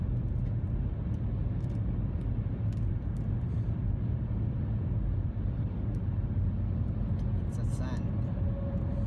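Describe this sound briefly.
Steady low road and engine rumble inside a car's cabin while driving at highway speed.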